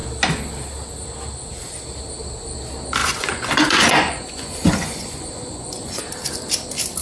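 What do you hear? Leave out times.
Scattered metallic clinks, knocks and short scrapes of hand tools and parts handled in a tractor's engine bay while a new belt is fitted to the alternator pulley, with quiet gaps between them.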